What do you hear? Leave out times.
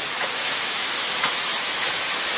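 Steady rushing of running water.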